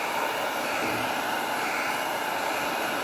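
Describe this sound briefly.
Handheld heat gun running, a steady blowing rush of hot air with no change in pitch, as it warms clear plastic tubing to soften it for sliding onto a fitting.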